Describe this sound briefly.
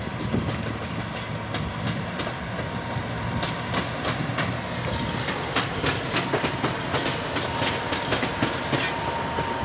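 PKP Cargo ET22 electric locomotive passing on its own along station tracks.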